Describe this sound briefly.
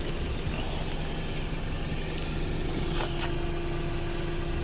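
A steady low mechanical hum.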